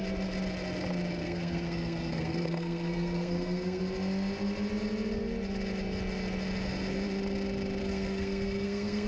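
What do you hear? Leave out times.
Kawasaki ZX-10R's inline-four engine running at high revs in third gear, heard onboard.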